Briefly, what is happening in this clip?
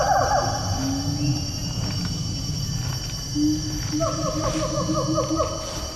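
Sumatran rhinoceros giving two pitched, warbling calls.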